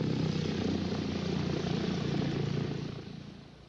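Propeller-driven early biplane engine running steadily as the plane passes, fading away over the last second and a half.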